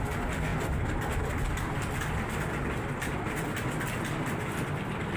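Many computer keyboards clattering at once as a roomful of typists type, a dense, irregular stream of key clicks over a low steady hum.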